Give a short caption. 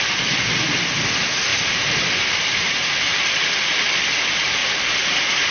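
Steady rainfall.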